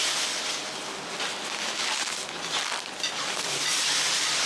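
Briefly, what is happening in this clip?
Cooking clatter with scattered clinks and knocks over a low background noise.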